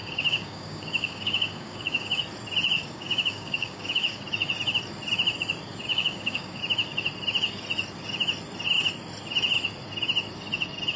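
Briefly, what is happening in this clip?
Cricket chirping.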